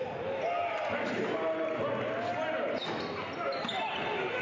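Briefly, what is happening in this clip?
Live court sound of a basketball game in a large, echoing gym: the ball bouncing on the hardwood among players' and spectators' voices and shouts.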